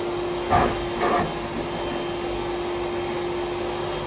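Vacuum cleaner running steadily on its lowest suction while its nozzle is worked around inside a violin case, with two light knocks about half a second in.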